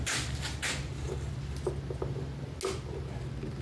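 Small electric motors under a water-filled plastic tub running with a steady low hum, driving the swirl in the water. Three sharp clicks cut through it, the first two within the first second and the third just before three seconds.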